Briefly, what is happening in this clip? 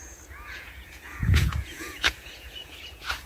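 Birds calling faintly, many short chirps overlapping and repeating.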